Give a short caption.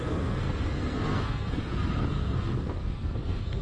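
Vehicle engine running steadily on the move, with wind buffeting the action camera's microphone.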